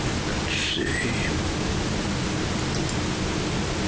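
A short breathy, whisper-like vocal sound about half a second in, then two faint computer mouse clicks about two and a half seconds in, over a low steady room hum.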